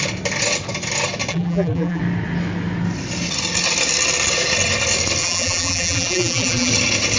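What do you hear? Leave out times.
Metalwork on a truck axle: metal scraping with small clinks.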